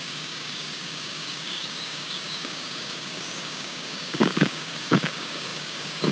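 Steady outdoor ambience hiss with a few faint high chirps, then four short sharp knocks, two close together, then one, then another, in the second half.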